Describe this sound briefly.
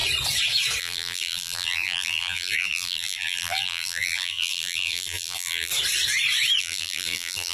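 A flock of budgerigars and cockatiels chattering and chirping without a break, many short calls overlapping.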